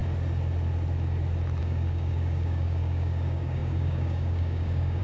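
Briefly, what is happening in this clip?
Cessna 172's piston engine and propeller droning steadily as heard inside the cabin on final approach to landing.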